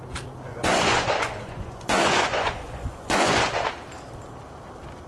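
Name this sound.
suppressed pistol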